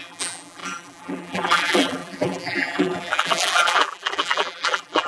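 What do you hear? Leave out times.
Handling noise as a camera is picked up and set down again on a wooden table: scattered knocks, clicks and clatter of dishes. It comes in two bouts with a quieter pause in between.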